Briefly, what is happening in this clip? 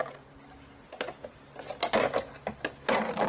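Shears snipping through thin milk-jug plastic.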